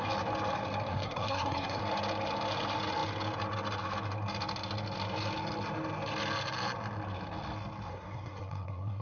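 The small engine of a ride-on miniature railway locomotive running steadily with a low, even hum as the train moves slowly along the track.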